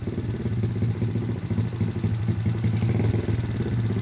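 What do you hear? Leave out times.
Built Honda single-cylinder four-stroke motorcycle engine (56 mm big bore, stroker crank, grind cam, 32 mm carburettor) running loudly through an open aftermarket exhaust. The throttle is blipped several times, so the engine note rises and falls over a lumpy, uneven idle.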